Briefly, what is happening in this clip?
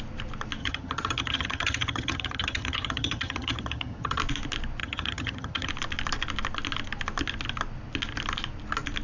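Rapid, continuous typing at speed-test pace on a TGR Alice split 60% mechanical keyboard with a brass plate, GMK keycaps and lubed 68 g Gateron Black Ink linear switches.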